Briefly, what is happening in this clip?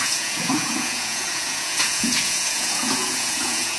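Tap water running steadily into a bathroom sink while a face cleanser is rinsed off by hand, with a few short splashes as water is scooped to the face.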